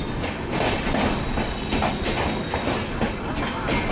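Passenger train coach running along a station track, heard from the open doorway: a steady rumble with a string of sharp, irregularly spaced clacks as the wheels pass over rail joints.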